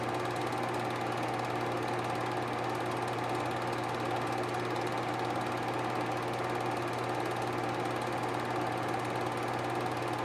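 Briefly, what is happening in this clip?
Film projector running: a steady mechanical whir with an even hum underneath, unchanging throughout.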